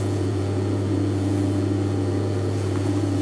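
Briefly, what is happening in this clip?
A steady low electrical hum throughout.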